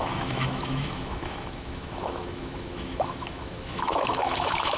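A hooked smallmouth bass splashing at the water's surface for about a second, about three and a half seconds in, as it is reeled in toward the bank. Before that, only a few faint ticks.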